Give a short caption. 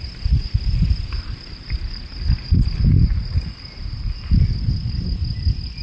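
Meadow insects chirping in a steady, high-pitched, rapidly pulsing trill.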